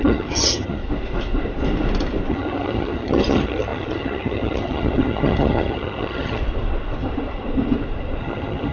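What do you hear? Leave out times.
Electric commuter train running on snow-covered track, heard from inside the train: a steady rumble that grows louder as it picks up speed.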